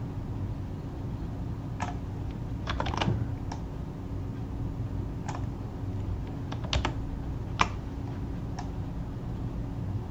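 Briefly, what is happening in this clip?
Computer mouse clicks, sparse and irregular, often in quick pairs or threes, over a faint steady hum.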